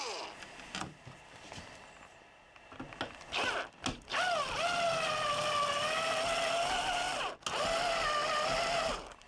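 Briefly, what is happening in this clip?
Cordless electric screwdriver whining as it backs out the mounting screws of a wall light switch.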